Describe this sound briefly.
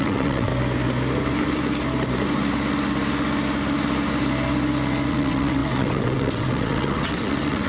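Kubota U-45 mini excavator's diesel engine running steadily under load while the machine works, with brush and roots crackling and a few sharp snaps as the bucket digs out stumps.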